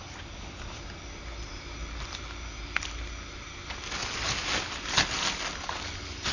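Airblown inflatable's built-in blower fan running with a steady low hum. About three and a half seconds in, a cluster of rustling and light knocking sounds comes in and runs for a couple of seconds.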